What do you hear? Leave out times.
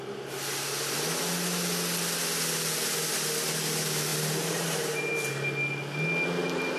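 Forklift engine running and speeding up and slowing as it manoeuvres, while a heavy-duty brush sweeper's bristles sweep across a concrete floor, giving a loud scraping hiss during three sweeping passes. Between the passes a steady high alarm tone sounds.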